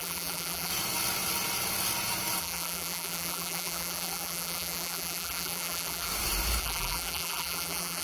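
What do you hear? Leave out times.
Die grinder running at high speed with a single-cut alloy burr, cutting away the aluminium of a Toyota 2JZ-VVTi cylinder head's port bowls in a steady whining grind.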